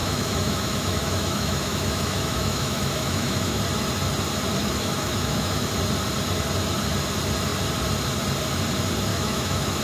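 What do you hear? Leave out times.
Steady, loud pink-noise test signal played through a PA of JBL SRX815 speakers and a JBL SRX828SP subwoofer, the reference signal for a Smaart measurement and tuning of the system in the room.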